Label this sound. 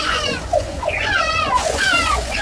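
animal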